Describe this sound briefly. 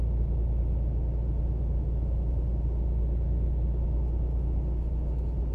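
Steady low drone of an 18-wheeler's engine and tyres heard from inside the cab while driving at speed.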